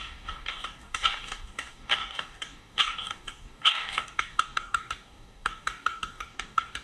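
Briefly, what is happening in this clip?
Dillon SL900 shotshell reloading press being cycled.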